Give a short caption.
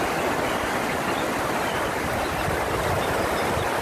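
Steady wash of surf on a Gulf of Mexico beach, an even rushing noise with no breaks.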